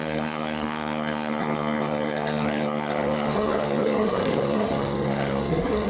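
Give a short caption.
North American SNJ (T-6 Texan) flying overhead, its nine-cylinder Pratt & Whitney R-1340 radial engine and propeller running with a steady drone whose pitch falls slowly as it passes.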